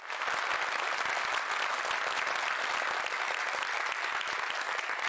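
Audience applauding, a dense, steady clapping that starts about half a second in and keeps up loudly.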